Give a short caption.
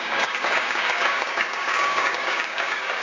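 An audience of schoolchildren applauding, a dense steady clapping.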